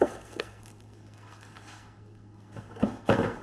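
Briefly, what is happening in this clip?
Short knocks and rustles of handling, in a few clusters.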